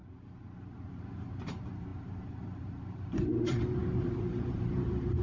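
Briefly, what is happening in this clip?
A few light clicks of clothes being handled.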